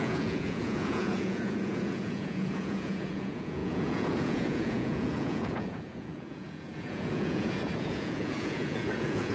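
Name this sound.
freight train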